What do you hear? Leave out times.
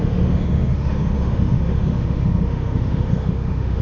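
Motorcycle engine running steadily while riding, its pitch shifting a little with speed, over a constant rush of road and wind noise.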